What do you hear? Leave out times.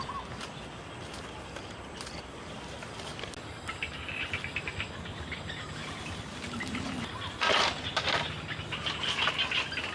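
Light rustling and clicking of bamboo poles and ties being handled.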